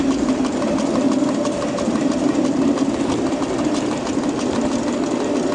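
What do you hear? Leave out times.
A 1.5-inch-scale Little Engines 2-6-0 live steam locomotive running along 7.5-inch-gauge track, heard from on board: a steady, rapid beat of exhaust with the running noise of the engine and wheels.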